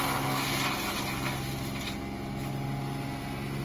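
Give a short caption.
Trailer-mounted wood chipper's engine running steadily.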